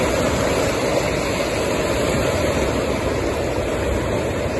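Ocean surf washing onto a cobble beach: a steady, even rushing with no break.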